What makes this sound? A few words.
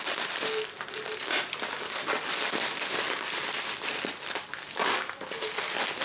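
plastic mailer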